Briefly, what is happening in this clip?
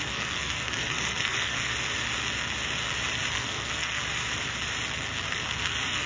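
Flux-core wire-feed arc welding on rusty, uncleaned steel with a Titanium Easy Flux 125 welder: the arc crackles and sizzles steadily and unbroken.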